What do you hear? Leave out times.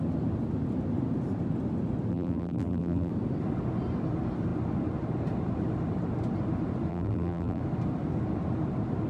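Steady cabin noise of a jet airliner in flight: a continuous engine and airflow rumble, heaviest in the low end.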